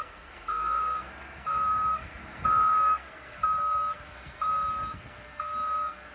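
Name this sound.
wheel loader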